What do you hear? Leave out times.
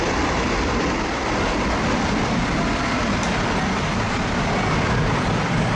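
Boeing 747 jet engines spooling up to takeoff thrust: a loud, steady roar of jet blast.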